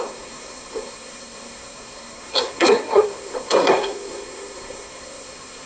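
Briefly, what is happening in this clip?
Ratcheting wrench clicking in short runs as it turns the bolt on the blade guide's back-bearing bracket of a 4x6 horizontal bandsaw.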